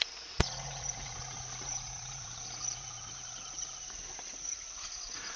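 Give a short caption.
Steady high-pitched insect chorus in grassland, running throughout.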